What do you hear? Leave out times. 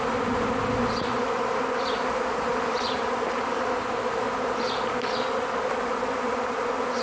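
Swarming honeybees in flight: a steady, dense buzzing hum from a great many bees in the air.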